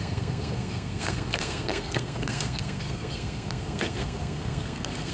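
A run of irregular sharp clicks and crackles, about nine of them, starting about half a second in and thinning out near the end, over a steady low background hum.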